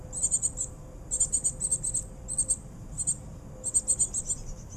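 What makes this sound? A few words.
bird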